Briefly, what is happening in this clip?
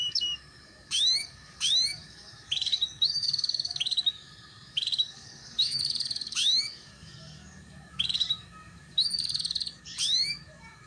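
Domestic canary singing in the rolling ngeriwik style: phrases of rapid, repeated high falling notes that speed up into fast trills.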